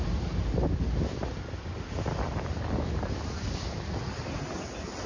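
Wind buffeting the microphone over rushing, splashing water, as heard aboard a moving boat. The low rumble is heaviest in the first second or so and then eases.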